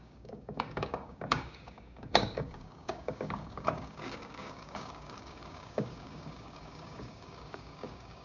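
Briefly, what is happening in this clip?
Soft plastic water bag being handled, with scattered crinkles, clicks and knocks, over a low steady rush of hot water running into it from a water purifier's tap.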